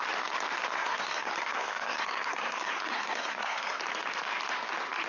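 Audience applauding, with many rapid hand claps, fading slightly near the end.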